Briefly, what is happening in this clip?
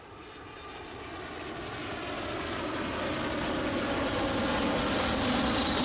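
Boeing 747-400 on landing approach with gear down, its four Rolls-Royce RB211 turbofans passing low overhead.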